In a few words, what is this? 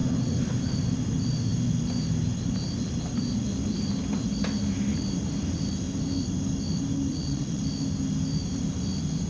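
cricket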